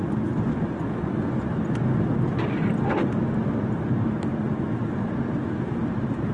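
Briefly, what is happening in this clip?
Steady road and engine noise inside a moving car's cabin.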